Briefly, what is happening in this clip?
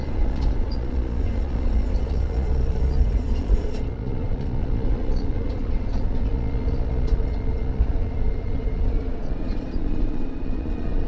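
Belarus MTZ-2022.3 tractor's six-cylinder turbodiesel running steadily, heard from inside the cab.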